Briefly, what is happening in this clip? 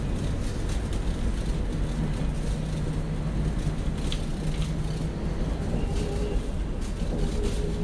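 Scania K94 coach under way, heard from inside the passenger cabin: a steady low rumble of engine and road noise.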